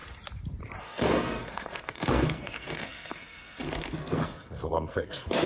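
Two loud knocks about a second apart near the start, with a man's low, indistinct speech.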